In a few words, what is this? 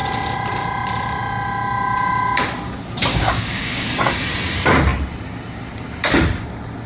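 machine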